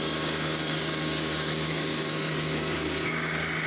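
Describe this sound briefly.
John Deere 1025R compact tractor's three-cylinder diesel engine running at a steady speed while the tractor drives across the lawn.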